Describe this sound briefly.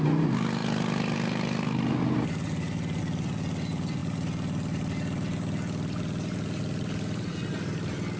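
Harley-Davidson V-twin motorcycle exhausts at cruising speed in three cut-together clips: a custom Softail Deluxe.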